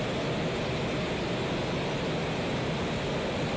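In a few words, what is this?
noise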